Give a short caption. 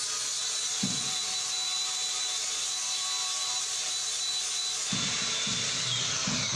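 Electric angle grinder running steadily, its disc grinding rust off steel flat bar to prepare it for welding.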